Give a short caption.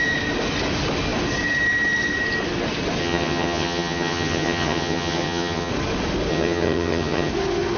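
Empty Norfolk Southern coal cars rolling past close by: a steady, loud rumble and clatter of steel wheels on the rails.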